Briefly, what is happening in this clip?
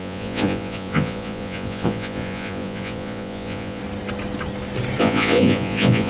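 Scattered metal clicks and rattles as an alternator and its mounting bolts are handled and the bolts are started by hand.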